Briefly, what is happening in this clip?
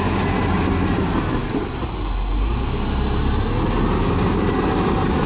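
Bulldozer's diesel engine working.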